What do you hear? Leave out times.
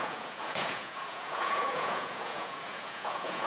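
Tenpin bowling alley noise.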